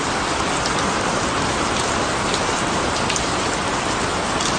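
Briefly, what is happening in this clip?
Steady rain falling, an even hiss dotted with sharp ticks of single drops landing.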